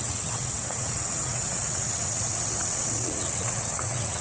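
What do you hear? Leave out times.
Steady high-pitched chorus of insects such as crickets, with short higher chirps pulsing over it, and a low steady hum beneath.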